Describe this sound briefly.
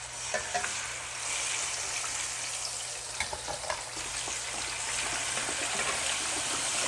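Marinated pork ribs frying in a pan of hot oil.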